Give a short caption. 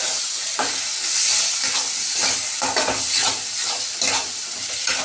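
Masala sizzling in a metal kadai.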